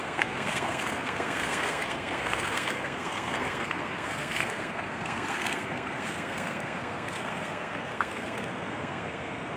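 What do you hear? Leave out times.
Steady rushing of muddy floodwater streaming across a flooded road, with wind on the microphone adding scattered short crackles.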